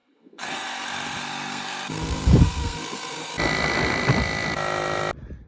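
X2Power cordless lithium-battery tire inflator's compressor running steadily as it pumps air into a truck tyre, starting about half a second in and cutting off suddenly near the end. Its tone shifts abruptly twice along the way.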